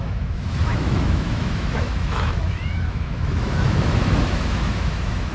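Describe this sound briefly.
Small waves washing onto a sandy lakeshore, rising and falling in gentle swells, with wind rumbling on the microphone.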